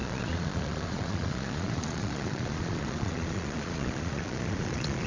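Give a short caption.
Shallow creek water flowing steadily over a small riffle: a continuous, even rush, with a few faint ticks.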